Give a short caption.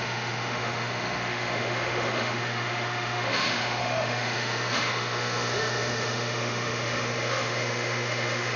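Hardinge HLV-H toolroom lathe running: a steady motor and spindle hum made of several steady tones. A few short clunks break in.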